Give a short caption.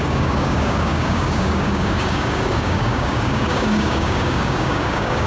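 Steady road traffic noise from passing cars and motorbikes, an even hum without pauses.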